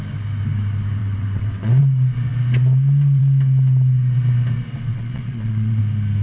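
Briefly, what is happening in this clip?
The engine of a 1986 Volvo 245 race car, heard from inside the cabin, running at a steady pitch down a straight.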